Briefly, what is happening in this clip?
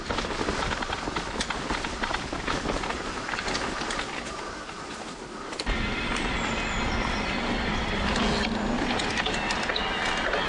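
Electric mountain bike ridden over a rough dirt trail: tyre and frame rattle with many small knocks.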